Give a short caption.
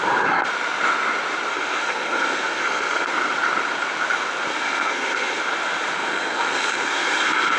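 Sea water rushing and splashing past the bow of a sailing ship under way, with a steady rushing noise and scattered sharp knocks.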